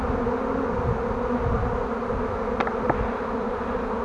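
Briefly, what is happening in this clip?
A swarm of honeybees buzzing: a dense, steady hum of many bees flying around and settling on a swarm box.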